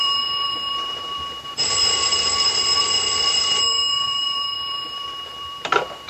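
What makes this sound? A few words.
telephone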